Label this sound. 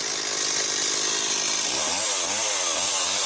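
chainsaw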